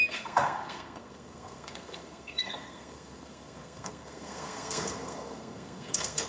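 Oven door opening and a metal baking tray of meatballs clicking and clattering against the oven rack as it is handled and pulled out, with a cluster of sharp clinks near the end. A brief high beep sounds about two and a half seconds in.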